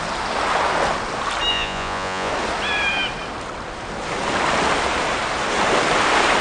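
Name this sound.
ocean waves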